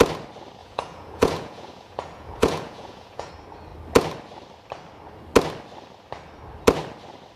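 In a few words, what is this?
rifle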